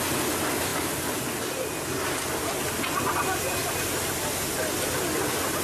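Steady rushing and hissing of water spray and sea along the side of a tuna pole-and-line fishing boat.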